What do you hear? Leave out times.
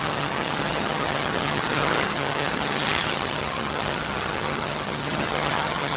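Ocean surf washing and breaking against a rock ledge at the foot of a sea cliff, a steady rushing wash, with wind buffeting the microphone.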